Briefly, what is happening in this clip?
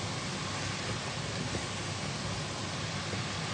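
Stir-fried vegetables and bean sprouts sizzling steadily in hot oil in a pan as they are stirred and heated through.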